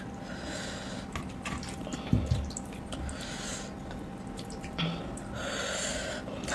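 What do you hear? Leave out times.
Close-miked wet eating sounds: a bare hand squishing and mixing rice with curried potatoes on a steel plate, with chewing and many sharp, wet mouth clicks. A faint steady hum runs underneath.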